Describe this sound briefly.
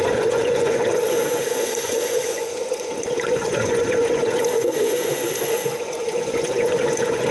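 Scuba diver breathing through a regulator underwater.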